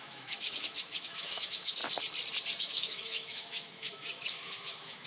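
Cicada singing in the trees: a fast series of high, rasping pulses that starts about half a second in and fades toward the end.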